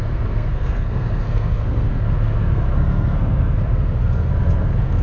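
Inline-six Cummins ISX diesel of a Kenworth W900L semi running as the truck rolls slowly, heard from inside the cab as a steady low drone.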